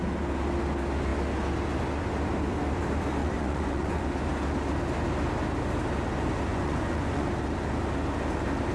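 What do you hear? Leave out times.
Class 37 diesel locomotive's English Electric V12 engine idling steadily.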